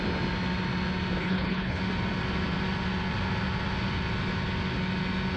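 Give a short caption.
Ultralight airplane's engine and propeller running steadily in flight, an even drone that holds one pitch throughout.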